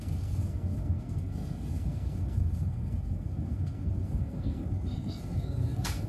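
Steady low rumble of the Argo Lawu passenger train running along the track, heard from inside the carriage. There is one brief sharp click about five and a half seconds in.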